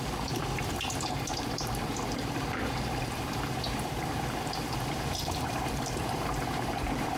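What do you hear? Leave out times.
Potato chips deep-frying in hot oil: a steady bubbling sizzle dotted with scattered sharp crackles and pops.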